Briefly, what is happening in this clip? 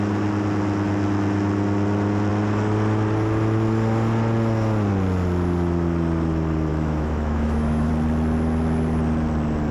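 Paramotor's backpack engine and propeller running steadily under power.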